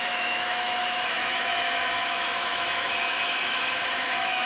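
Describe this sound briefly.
Electric hand mixer running steadily, its beaters working through a thick cottage cheese mixture in a bowl.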